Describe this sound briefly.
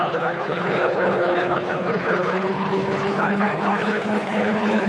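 A field of IMCA sport compact race cars, small four-cylinder engines, racing around a dirt oval. Several engines are heard at once, their pitches rising and falling as drivers get on and off the throttle and the cars pass.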